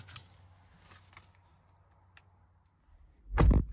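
Soft rustling and small clicks, then one heavy thump about three and a half seconds in as someone climbs into a pickup truck's cab.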